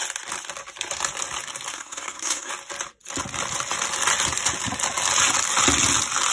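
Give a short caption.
Clear plastic bags of diamond-painting drills crinkling and rustling as they are handled and packed into a larger plastic bag, with a steady stream of small clicks and crackles.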